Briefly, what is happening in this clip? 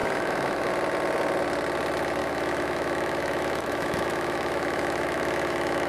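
Sewing machine running fast and steadily while free-motion stippling a quilt.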